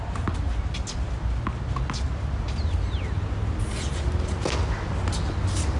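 A tennis ball is bounced a few times on a hard court, then struck hard with a racket on the serve almost four and a half seconds in, a single sharp pop. A fainter ball strike follows about a second and a half later, over a low steady background rumble.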